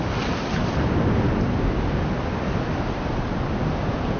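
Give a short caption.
Sea swell surging and breaking against the rock cliff below, a steady rushing wash, with wind on the microphone.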